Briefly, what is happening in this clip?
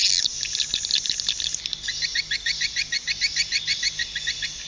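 Recorded swiftlet calls.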